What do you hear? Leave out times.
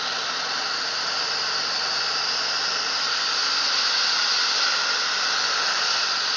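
Light aerobatic biplane in flight, recorded from the cockpit.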